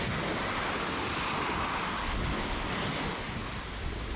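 Small waves washing in on a calm sea, one wave rushing up about one and a half seconds in, with a low rumble of wind on the microphone.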